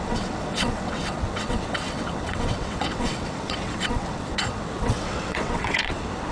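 Willcox & Gibbs hand-crank sewing machine's mechanism ticking lightly and irregularly as its cast-iron hand wheel is turned slowly by hand. A few sharp, louder knocks come near the end.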